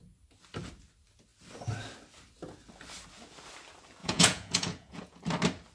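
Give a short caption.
Handling noises as a rubber heater hose is worked onto its valve fitting: scattered clicks, knocks and rubbing.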